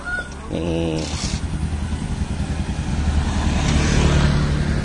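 Small motorcycle engine running, growing louder about three seconds in.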